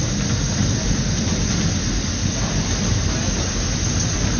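Steady low rumble of a train rolling slowly while shunting.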